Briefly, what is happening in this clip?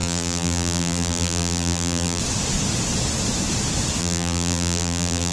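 Steady, even rush of a waterfall.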